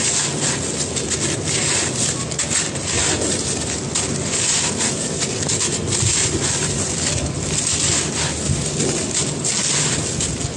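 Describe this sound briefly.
Hands crushing and crumbling a dry, dusty pot-shaped block of crumbly stone-like material, with dense, irregular crunches and crackles as it breaks. Grit and powder pour through the fingers.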